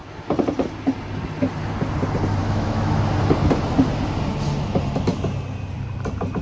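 Yellow rail service railcar passing close by on the track: a steady low running hum that grows louder to a peak about halfway through and then eases, with sharp clicks and clacks from the wheels on the rails.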